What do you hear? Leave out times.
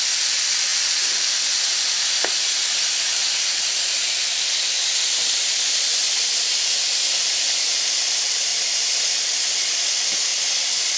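Two-head laser cutting machine cutting MDF board, with a steady hiss of compressed assist air blowing from the cutting heads.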